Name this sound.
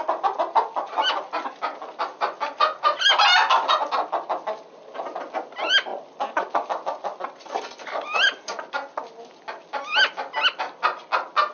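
puppy, chicken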